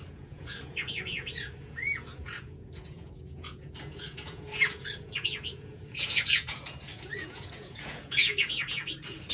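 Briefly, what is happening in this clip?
Pet parrot chattering in irregular short bursts of chirps and squawks, with a few whistles that rise and fall, over a steady low hum.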